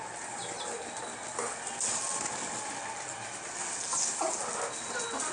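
Chickens, hens with chicks, giving scattered short clucks and peeps over a faint steady background hiss.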